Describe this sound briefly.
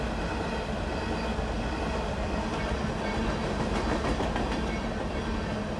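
Freight train's covered hopper cars rolling past close by: a steady rumble of steel wheels on rail with the clickety-clack of the trucks over the rail joints.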